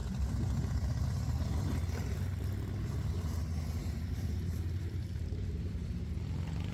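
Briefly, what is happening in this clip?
A procession of heavy cruiser and touring motorcycles riding past, their engines rumbling steadily.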